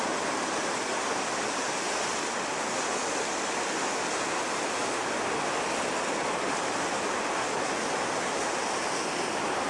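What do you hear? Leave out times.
Rain-swollen rapids rushing and churning at close range: a loud, steady noise of turbulent water.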